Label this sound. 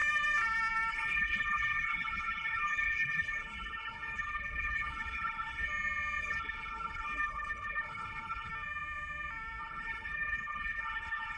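siren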